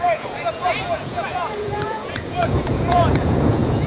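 Distant shouts and calls from players and spectators at an outdoor football match, many short calls one after another, with wind rumbling on the microphone, stronger in the second half.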